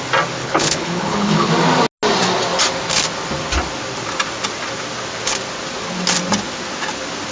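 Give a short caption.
Stretch fabric being handled on a wooden table.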